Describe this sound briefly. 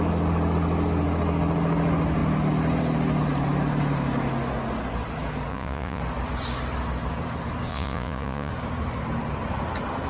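Diesel truck engine running slowly as the truck manoeuvres.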